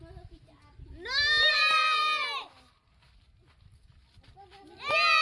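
Children giving two long, high-pitched cheering shouts, the first about one and a half seconds in and lasting about a second, the second starting near the end.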